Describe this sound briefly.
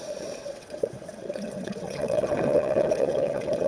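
Scuba diver breathing through a regulator underwater.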